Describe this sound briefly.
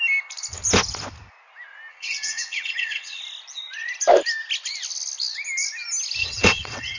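Songbirds chirping and twittering throughout, over a series of light clicks and taps as small plastic and clay pieces are set down on the model.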